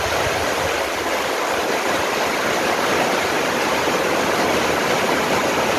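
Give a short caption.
Heavy rain falling steadily on garden trees and foliage, an even, dense hiss, with a low rumble coming and going now and then.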